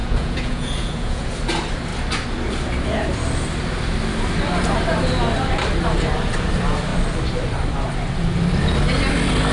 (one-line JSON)
{"title": "Minquan St., Hukou Township - walking in the Street", "date": "2017-01-18 11:15:00", "description": "walking in the Street, Traffic sound, Various street vendors", "latitude": "24.90", "longitude": "121.05", "altitude": "86", "timezone": "GMT+1"}